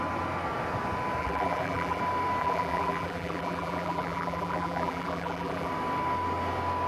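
1935 Singer R1 upright vacuum cleaner running, a steady motor whine over the rush of air. Just before the end the whine starts to drop in pitch as the motor winds down.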